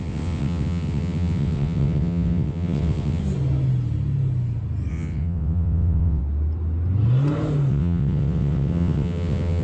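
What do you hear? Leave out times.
Car engine heard from inside the cabin.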